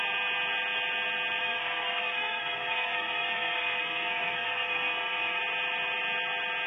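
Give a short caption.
Steady electrical hum made of many stacked tones, from the oxyhydrogen (HHO) generator's electrolysis power supply drawing about 13 A while the torch burns.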